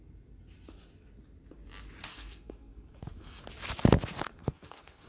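Rustling and light knocks from a phone being handled and moved, with one loud thump about four seconds in.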